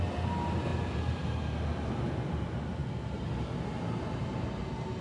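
RapidKL LRT train running past on the Sri Petaling line: a steady, loud rumble of wheels on rails with a faint whine over it.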